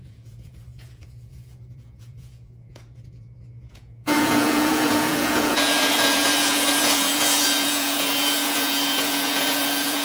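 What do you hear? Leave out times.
Table saw running steadily as wooden boards are fed through its blade.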